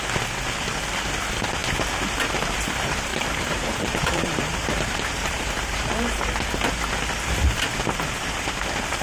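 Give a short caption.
Steady rain falling on forest vegetation, an even hiss with many scattered sharp drop clicks.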